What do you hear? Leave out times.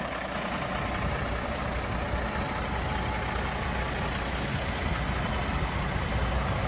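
Cummins X15 inline-six diesel in a Kenworth W900 idling steadily, with a low, even hum.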